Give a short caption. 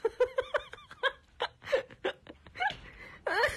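A cat meowing and yowling in a long series of short calls.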